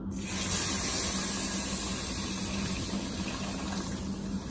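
Hot saffron water poured into rava roasted in hot ghee, hissing and sizzling as it hits. The sizzle starts suddenly just after the start, is loudest about a second in, then slowly dies down as the mixture bubbles.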